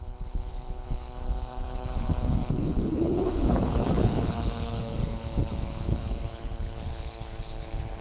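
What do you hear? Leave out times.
Two-stroke 26cc engine of an RC model airplane, converted to run on nitro glow fuel, holding a steady high-pitched drone in flight.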